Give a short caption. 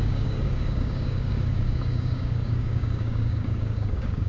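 Honda CB500X's 471 cc parallel-twin engine running under a motorcycle ride on gravel, with steady wind and tyre noise.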